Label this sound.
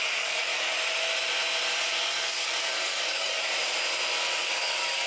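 miter saw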